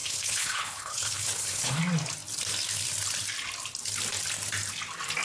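Tap water running into a sink while a man splashes handfuls onto his face, rinsing depilatory cream off burning skin. The splashing comes in surges about once a second.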